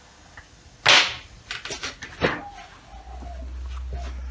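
A single sharp smack about a second in, followed by a few lighter knocks and clicks. Near the end comes a low rumble of movement close to the microphone.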